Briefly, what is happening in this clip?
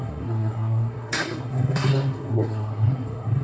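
Serving spoon clinking against the pressure cooker and a plate as cooked chicken is lifted out.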